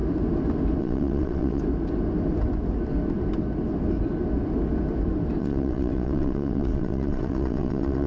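Steady engine and cabin rumble of a Boeing 737, heard from inside the passenger cabin while the plane rolls slowly on the ground, with a faint steady whine above it. Near the end a brief high-pitched voice cuts in.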